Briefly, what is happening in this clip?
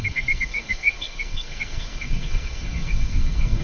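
Wind buffeting the microphone with a low rumble, while small birds chirp and sing.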